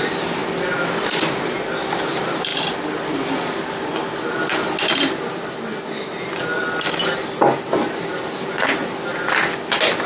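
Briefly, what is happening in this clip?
Metal LED flashlight being handled.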